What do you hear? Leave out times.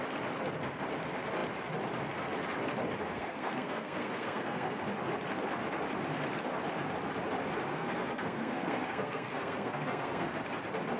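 Hailstorm: hailstones falling thickly on the railway track and ballast, a loud, steady, dense patter with no letting up.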